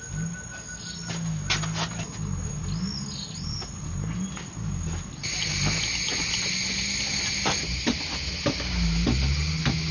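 Insects chirping steadily in a high-pitched chorus, with a short bird call a few seconds in. In the second half, a run of sharp knocks comes about every half-second to second.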